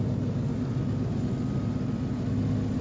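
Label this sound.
tractor engine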